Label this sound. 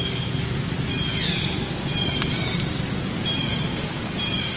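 monkey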